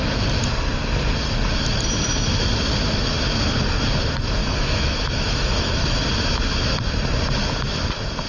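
Outboard motor of a rigid inflatable boat running steadily underway, with wind rumbling on the microphone.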